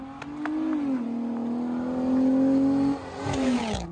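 Truck engine revving, its note rising, holding for a couple of seconds, then dropping away and cutting off near the end. It sounds like the VQ V6 of a Nissan 350Z.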